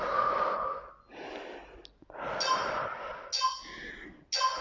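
A woman breathing hard from exertion, with about five loud, hissy breaths roughly a second apart.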